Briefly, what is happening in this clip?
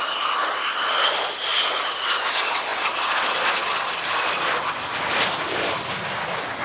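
Lockheed Martin F-22 Raptor's twin Pratt & Whitney F119 turbofans passing close on landing with gear down.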